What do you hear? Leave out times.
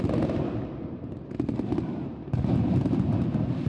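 Fireworks display firing in a continuous barrage: rising comets and aerial shells bursting, with many bangs and dense crackling over a low rumble.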